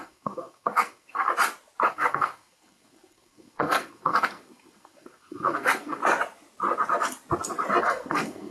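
Soft pastel stick scraping across Pastelmat paper in short, irregular strokes, faint, with a pause of about a second a third of the way in and denser strokes near the end.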